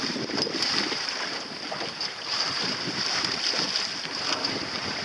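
Wind buffeting the microphone over water rushing along the hull of a small sailing dinghy as it sails through choppy waves; a steady, gusty noise with no speech.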